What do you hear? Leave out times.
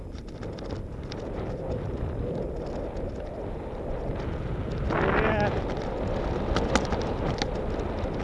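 Wind buffeting the microphone of an action camera on a moving bicycle.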